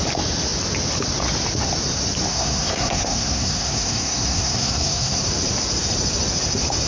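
A dog licking and chewing soft food (tofu) off a wooden board: scattered small wet clicks and smacks, a few a second, over a steady high hiss.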